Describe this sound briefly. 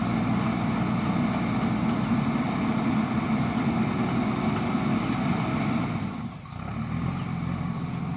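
JCB 3DX backhoe loader's diesel engine running hard and steadily.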